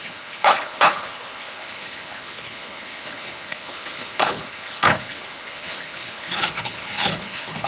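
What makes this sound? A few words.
knocking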